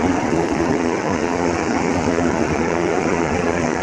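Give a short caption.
Steady, even rushing background noise outdoors with no distinct events, the kind of roar that city traffic makes.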